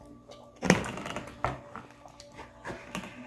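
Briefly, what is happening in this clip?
Close-up eating sounds of a man chewing a Pizza Hut P'Zone, a baked pizza turnover: a run of short, crisp clicks and wet mouth smacks.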